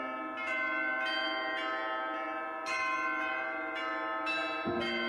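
Bells ringing for the blessing with the Blessed Sacrament, struck every second or two, their tones ringing on and overlapping.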